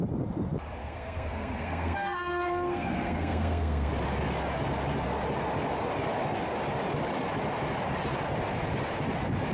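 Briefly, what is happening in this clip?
Coaches of a Rajdhani express train rushing past a station platform at speed: a steady rush and rattle of wheels running over the rails.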